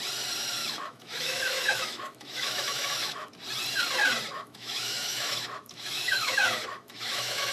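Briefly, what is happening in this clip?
Motorized RCA-10H automated pipe scanner running a corrosion scan.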